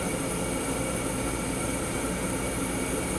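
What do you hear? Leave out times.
Air-acetylene flame of an Agilent 200 Series flame atomic absorption spectrometer burning steadily with the instrument running, a constant rushing noise with a few steady hums, as a sample is drawn up the sipper tube into the flame.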